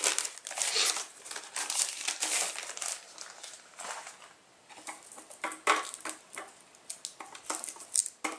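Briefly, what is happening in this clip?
Router packaging being handled: plastic wrapping and paper rustling in irregular bursts as accessories are lifted out of a plastic packing tray, with a few sharper knocks of parts and tray against the table.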